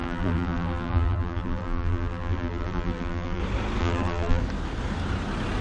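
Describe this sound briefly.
City street traffic: car engines and tyres running past, a steady rumble heaviest in the low end.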